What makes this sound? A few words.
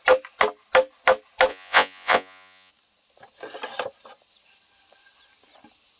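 wood knocking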